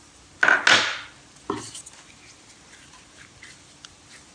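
Small tools or cutters knocked and set down on a table: two sharp clatters about a second in, a softer knock just after, then a few faint ticks.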